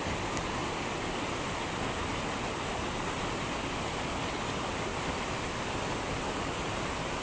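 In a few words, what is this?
stream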